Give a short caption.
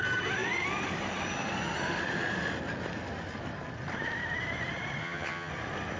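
Traxxas E-Revo Brushless Edition's brushless motor whining as the RC truck pulls away.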